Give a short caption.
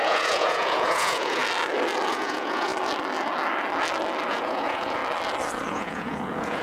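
JASDF F-15 Eagle's twin jet engines as the fighter passes low and climbs away: loud.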